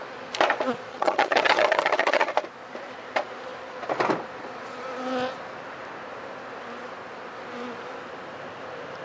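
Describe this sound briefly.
Honey bees buzzing around an open hive, over sharp wooden knocks and scraping as hive frames are lifted out and set back into the box.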